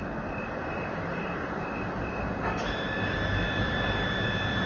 Soundscapes > Urban
Nightsounds NKC
A very short soundscape recorded on a Samsung Galaxy of the sounds at night in an African city. Prominent birdsong, a water pump whirring and passing traffic.